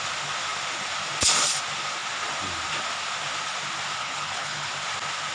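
Steady hiss of pressurized gas blowing out through a chest freezer's refrigerant line, a strong flow through the line being cleared of its blockage. A short, louder burst of hiss comes about one and a half seconds in.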